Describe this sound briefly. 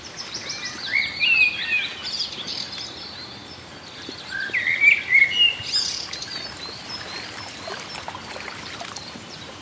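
Nature soundscape.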